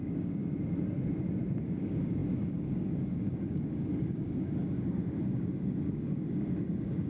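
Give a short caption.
Steady cabin noise of a jet airliner in flight, the turbofan engines and rushing air heard from a window seat during the descent, deep and even, with a faint high steady tone over it.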